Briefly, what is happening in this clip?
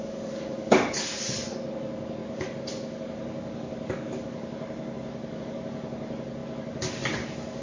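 Four-station pneumatic rotary indexing table cycling.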